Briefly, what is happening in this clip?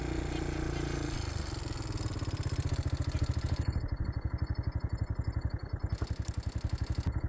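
Quad bike (ATV) engine running steadily as it is ridden along the sand.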